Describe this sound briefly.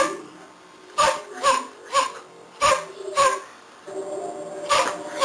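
Italian greyhound barking at a bearded dragon in its glass tank.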